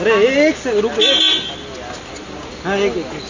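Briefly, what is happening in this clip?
People talking close by.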